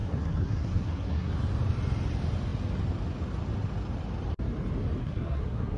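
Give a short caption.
Road traffic noise: a steady rumble of cars passing through a city intersection.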